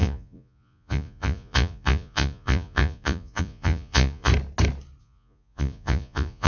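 A carving axe making quick, light chops into a green maple spoon blank held on a wooden chopping block, about three strikes a second. There is a short pause a little before the end, then the chops resume.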